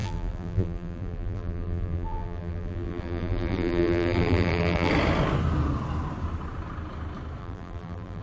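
Mitsubishi Fuso Aero Star diesel city bus pulling away from a stop and driving past, its engine and tyre noise swelling about three to five seconds in and then fading as it moves off.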